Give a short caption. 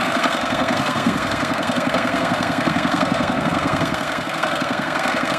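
Single-cylinder diesel engine of a two-wheel walking tractor running steadily under load as it drags a loaded trailer through mud.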